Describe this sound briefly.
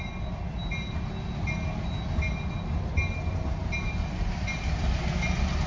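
A freight train passing slowly over a grade crossing: rumble and wheel noise from covered hopper cars.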